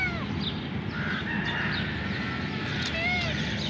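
Kitten meowing twice: short, high-pitched mews that rise and fall, one at the start and another about three seconds in.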